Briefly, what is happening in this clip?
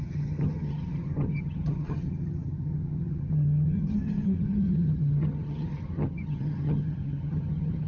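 Steady low rumble of a car's engine and road noise heard from inside the cabin in rainy traffic, with windscreen wipers sweeping the wet glass.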